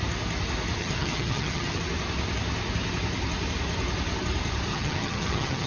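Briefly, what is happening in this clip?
Heavy-truck diesel engine idling steadily, a low even rumble with no change in speed.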